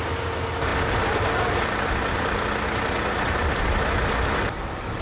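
Heavy wrecker tow trucks' diesel engines running steadily at idle, a low rumble under a broad noise. The sound changes abruptly about half a second in and again near the end.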